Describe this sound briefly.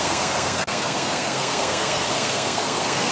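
Small waterfall cascading over rocks in a mountain stream: a steady, even rush of falling water.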